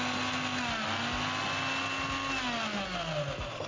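Electric kitchen mixer grinder running as it grinds, a steady motor whine whose pitch sags and recovers with the load, then falls and fades about three seconds in as it is switched off.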